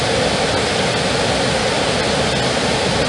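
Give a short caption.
Water pouring over a small concrete weir in a steady, unbroken rush.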